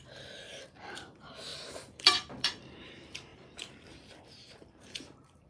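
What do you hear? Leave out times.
People eating chicken wings and noodles: quiet chewing, with scattered sharp clicks and clinks of tableware and a few short, breathy bursts.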